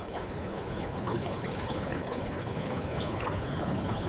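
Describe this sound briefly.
Water sloshing and trickling around a person wading in a river while paying out a fishing net, with a few small splashes.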